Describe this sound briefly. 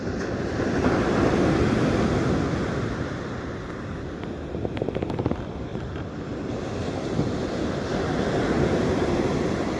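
Ocean surf breaking on a sandy beach, swelling and easing as each wave comes in, with wind on the microphone.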